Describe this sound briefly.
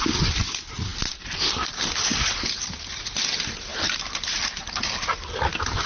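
Dry twigs, branches and dead leaves crackling and rustling as someone pushes through dense forest undergrowth, with a dog moving through the brush close by.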